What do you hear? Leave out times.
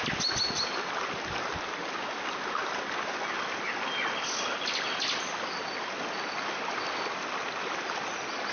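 A shallow forest river flowing over stones, with small birds chirping and trilling above it at intervals.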